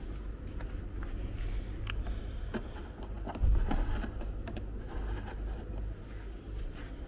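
Hand handling a knob on the plastic housing of a STIHL RLA 240 cordless lawn mower: light plastic clicks and scraping, with one louder thump a little under three and a half seconds in. The mower is not running.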